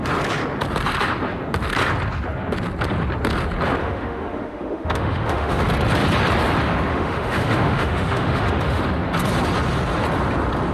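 A chain of explosions going off one after another in a dense, rolling barrage of blasts. It drops away briefly about five seconds in, then a fresh wave of blasts comes in just as loud.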